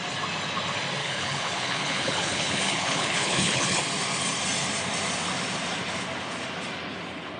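An NS electric passenger train running past on the line. The noise of its wheels on the rails builds to its loudest about halfway through, with a thin high hiss at the peak, then fades as the last car goes by.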